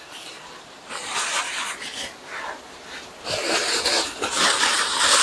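White wrapping paper rustling and crumpling as ornaments are unwrapped by hand, in short spells about a second in and more steadily from about three and a half seconds in.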